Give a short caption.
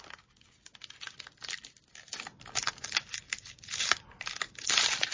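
Trading-card pack wrapper being torn open and crinkled by hand, in irregular bursts with short pauses.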